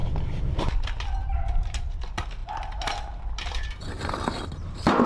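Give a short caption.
A run of sharp knocks from digging tools working hard red clay soil.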